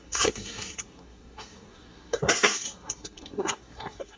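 A person biting and chewing crunchy food close to the microphone: faint, irregular crunches in small clusters.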